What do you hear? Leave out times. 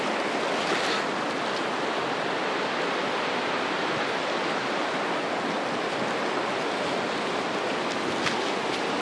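River in flood.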